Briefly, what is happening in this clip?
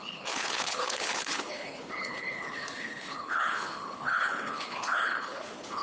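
Birds chirping outdoors, short chirps repeated in quick runs, with a faint high steady call behind them.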